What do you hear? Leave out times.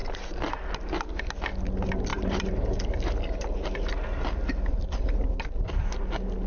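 Close-up eating sounds: a spoon scraping and clicking against a bowl, with chewing, over a steady low rumble.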